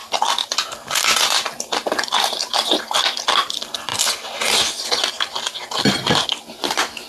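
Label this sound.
chewing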